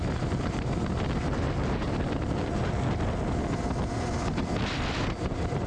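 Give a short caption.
Derbi Senda dirt bike's two-stroke engine with a Stage6 88cc kit, running at speed with a strong hiss.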